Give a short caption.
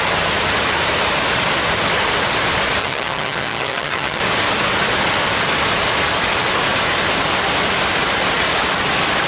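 Recorded rain falling steadily, an even hiss of drops that holds the same level throughout.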